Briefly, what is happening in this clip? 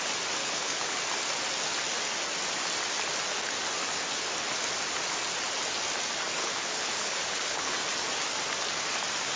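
Steady rain falling on wet pavement, an even hiss.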